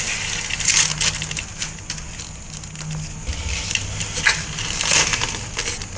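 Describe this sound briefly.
Kittens' paws scratching and scrabbling on the cardboard floor and sides of a box, an irregular run of light scratches and taps as they crawl over one another.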